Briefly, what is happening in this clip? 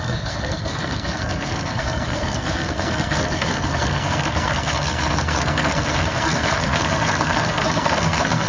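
Steam engine of a coal-fired, steam-converted BF Avery tractor running with a fast, even chuffing beat and hiss of escaping steam.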